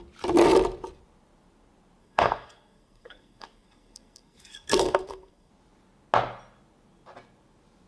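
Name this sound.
food dropping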